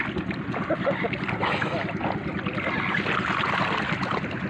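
Water splashing and churning as a crowded catch of milkfish thrashes at the surface inside a drawn-in net, a continuous crackle of small splashes.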